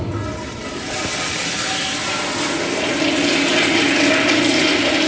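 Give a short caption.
Commercial toilet with a chrome flushometer valve flushing: a short click.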